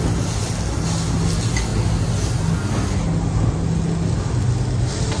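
Food sizzling on a teppanyaki hotplate, a steady hiss with a low hum underneath.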